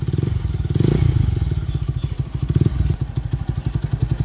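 TVS Apache RTR 160 4V's single-cylinder engine idling through an aftermarket Akrapovic-style slip-on muffler with its dB killer removed. The exhaust pulses come in a steady rapid train, with a small throttle blip about a second in.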